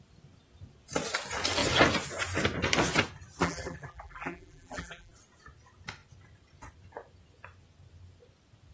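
Sheets of printer paper rustling and crackling as they are handled and flipped over, loudest for about two and a half seconds, then a few faint crinkles and ticks as the pages settle.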